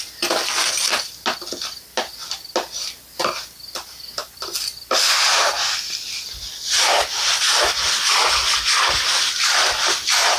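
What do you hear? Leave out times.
Hand trowel stirring wet, freshly shredded lump charcoal in a plastic tote.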